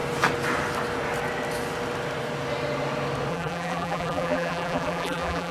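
Steady mechanical hum with a constant low tone, from a running machine, with a short rustle and click at the start.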